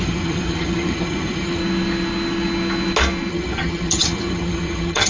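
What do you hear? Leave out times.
Steady hum of a forge's air blower.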